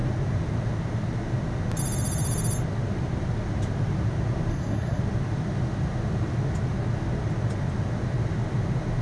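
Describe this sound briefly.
Steady flight-deck noise of a Boeing 787-9 on final approach: an even rush of airflow and engine hum.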